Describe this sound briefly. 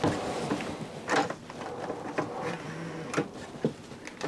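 Plastic clicks and knocks of a Grundig FineArts CD11 CD player's disc tray mechanism being cycled and worked by hand, at irregular intervals, with a small tray motor running at times. The tray is not moving properly.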